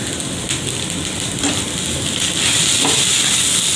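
Sliced okra and grated coconut frying in coconut oil in a nonstick pan, sizzling steadily and getting louder about two and a half seconds in as it is stirred, with a few light clicks of the turner against the pan.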